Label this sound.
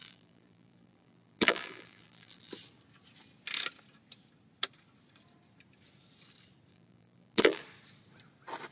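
BB gun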